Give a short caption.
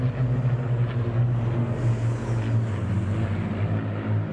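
Avro Lancaster bomber flying past low in formation with two propeller fighters: loud, deep drone of the piston engines, its four Rolls-Royce Merlins dominant.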